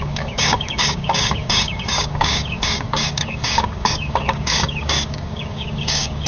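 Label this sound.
spray can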